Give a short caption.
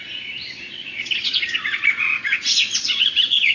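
Garden warbler singing: long, fast, even-flowing warbled phrases with brief pauses between them, four phrases in all.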